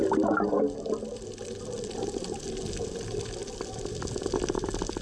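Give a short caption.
Underwater sound picked up by a scuba diver's camera.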